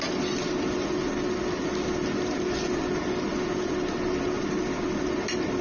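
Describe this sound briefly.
Egg frying in a non-stick pan, sizzling steadily, while a metal spatula scrapes and turns the pieces.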